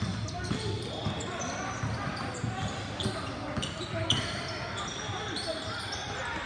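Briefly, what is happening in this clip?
Indoor basketball game: a basketball bouncing on the court amid indistinct shouts and chatter from players and spectators, echoing in a large gym.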